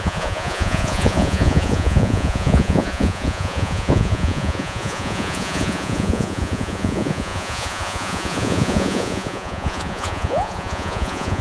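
Small sea waves washing up and foaming over the sand at the water's edge, with wind rumbling on the microphone in uneven gusts.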